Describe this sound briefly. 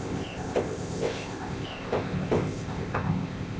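Kintetsu 6200 series electric train pulling out of a station and running past close by.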